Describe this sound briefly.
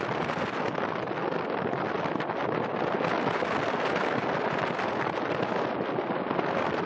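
Steady rushing of wind buffeting the microphone mixed with the wash of sea water, with a constant crackle running through it.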